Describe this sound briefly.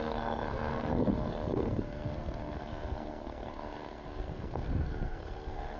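Gas engine of a radio-controlled float plane running in flight.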